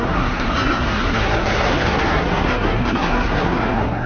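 Wind rushing loudly over the microphone of a front-row rider on a steel launched roller coaster running at full speed, with the low rumble of the train on its track underneath.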